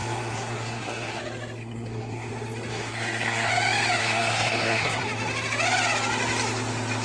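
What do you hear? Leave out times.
Radio-controlled model construction machines running: a steady low hum throughout, with small electric motors whining, rising and falling in pitch, as model trucks drive past.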